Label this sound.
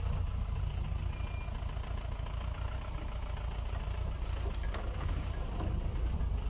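vehicle engine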